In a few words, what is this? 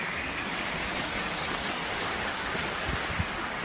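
stream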